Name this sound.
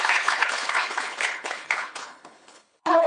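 applause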